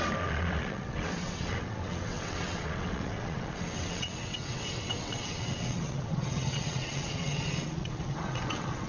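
Scraping and rubbing of metal as a hydraulic bottle jack under a truck's front axle is worked by hand, in uneven strokes.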